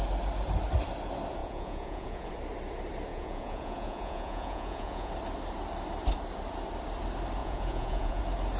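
Crawler dozer's diesel engine running steadily at working load as it tows a dozer with a seized engine, with two brief thumps.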